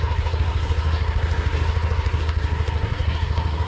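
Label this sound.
scooter engine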